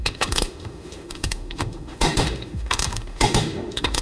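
Torque wrench clicking as the wheel's lug bolts are tightened to 103 foot-pounds: sharp clicks coming in close pairs, two loud pairs about a second apart, with lighter clicks between.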